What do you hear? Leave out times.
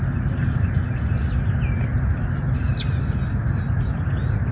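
Small birds calling over a steady low rumble.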